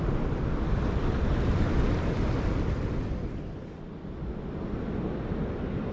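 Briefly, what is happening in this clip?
Wind buffeting the microphone in a steady low rumble, with the sea washing in behind it.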